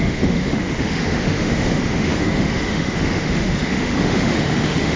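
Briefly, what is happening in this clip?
Ocean surf breaking and washing over shoreline rocks, with wind buffeting the microphone, a steady noise throughout.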